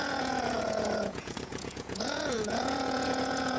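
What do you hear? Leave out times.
A person imitating a vehicle engine with their voice.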